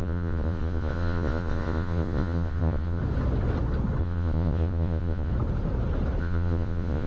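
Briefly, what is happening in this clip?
Steady rushing noise of wind on the microphone and tyres rolling on asphalt from an unpowered gravity race car coasting downhill at speed.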